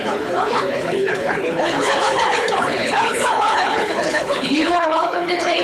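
Many people talking at once in a large room: overlapping conversations with no single voice standing out.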